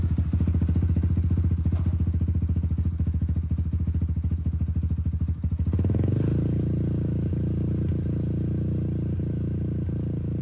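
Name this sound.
motorcycle exhaust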